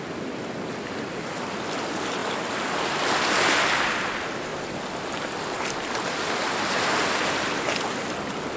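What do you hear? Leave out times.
Small waves washing up a sand and pebble beach among rocks, in about five slow surges that swell and fade.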